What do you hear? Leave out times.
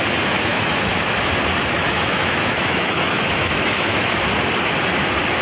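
Water pouring over the concrete weirs between fish-farm raceways: a steady, even rushing.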